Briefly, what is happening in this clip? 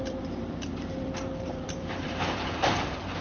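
Diesel engines of SANY excavators running with a steady hum.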